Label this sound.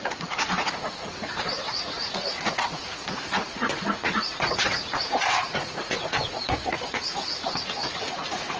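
metal repair work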